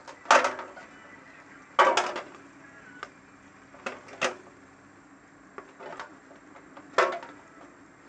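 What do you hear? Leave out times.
Irregular knocks, clicks and short clatters of refrigerator parts being handled: the plastic housing and the flat evaporator plate are moved about and set down on a tiled floor.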